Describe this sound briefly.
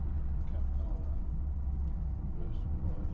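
Volvo B9TL double-decker bus heard from inside, its six-cylinder diesel engine and road noise running with a steady low rumble as it drives at speed.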